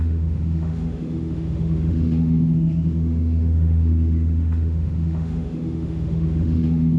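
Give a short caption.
A low droning tone.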